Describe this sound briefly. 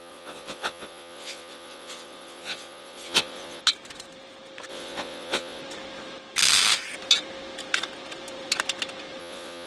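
Scattered light clicks and metallic taps from tools and parts being handled, over a faint steady hum.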